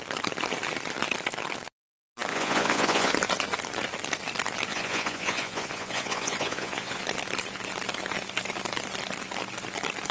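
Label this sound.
rain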